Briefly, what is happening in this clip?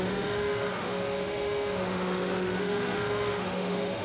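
Riccar Vibrance Classic upright vacuum cleaner running on carpet, being pushed back and forth.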